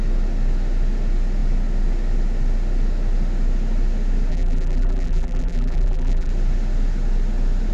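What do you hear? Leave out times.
Loud, steady low rumble of a city bus driving, engine and road noise heard from inside the passenger cabin.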